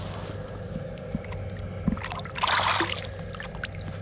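Common carp being released into shallow lake water at the bank: one short splash of water about two and a half seconds in, with small knocks and trickles around it.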